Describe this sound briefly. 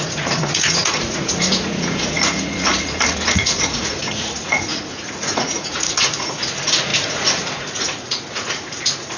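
Small metal hand tool scraping and chipping at the plaster and masonry of a thick wall, widening a hole by hand: irregular sharp scrapes and clinks.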